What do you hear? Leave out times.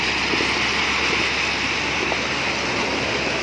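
Caterpillar 120K2 motor grader's diesel engine running under load as it spreads crushed-stone sub-base, with the stone crunching and grinding under the blade and tyres.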